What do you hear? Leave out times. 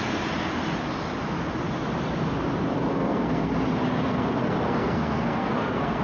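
Steady rumble of distant road traffic.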